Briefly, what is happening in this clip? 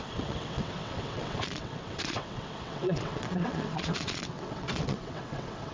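Pneumatic upholstery staple gun firing staples one after another at irregular spacing into a wooden sofa-arm frame, each shot a sharp click.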